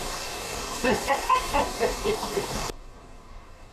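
Kimchi stew boiling hard in a lidded pot, a steady hiss of steam and bubbling that cuts off suddenly about three seconds in. A short burst of laughter sounds over it in the middle.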